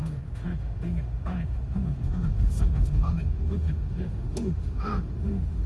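Steady low road and engine rumble inside a moving car's cabin, with a voice singing in an even rhythm over it, about two syllables a second.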